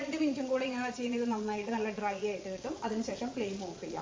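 A woman's voice talking throughout, over light sizzling from chickpeas frying in a pan.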